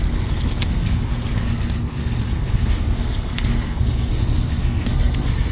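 Raccoons eating from a food tray floating in a kiddie pool: scattered sharp clicks and crunches of chewing and handling food, over a steady low background rumble.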